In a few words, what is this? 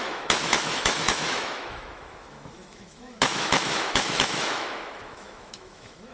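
pistol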